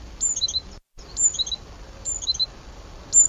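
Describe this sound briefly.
Small songbirds chirping.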